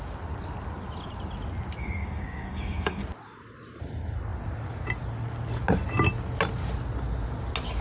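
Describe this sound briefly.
A steady high-pitched trill over a low hum, broken by scattered sharp clicks and knocks.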